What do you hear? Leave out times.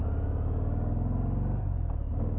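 Harley-Davidson Fat Bob's Milwaukee-Eight 107 V-twin running on the road, its note climbing as the bike accelerates.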